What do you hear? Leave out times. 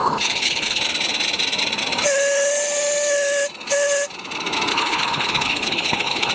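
Model live-steam narrow-gauge locomotive running, with steam hiss and wheel noise.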